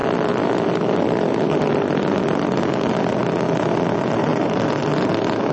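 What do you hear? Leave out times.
Ariane 5 rocket climbing just after liftoff, its Vulcain main engine and two solid rocket boosters firing.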